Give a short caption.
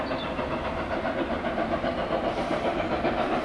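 Steam locomotive running.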